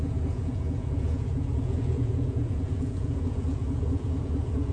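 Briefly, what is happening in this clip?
Car driving on the road.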